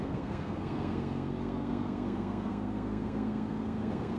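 BMW R1250 GS Adventure's boxer-twin engine running steadily at road speed, with wind rushing past, heard from on the moving motorcycle.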